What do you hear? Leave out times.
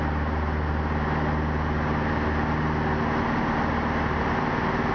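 Light single-engine propeller airplane's engine and propeller droning steadily, heard from inside the cockpit with rushing air noise.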